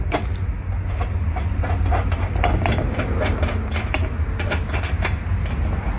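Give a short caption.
Ratchet wrench clicking and small metal parts clinking as the lock nut on a wheel axle is worked.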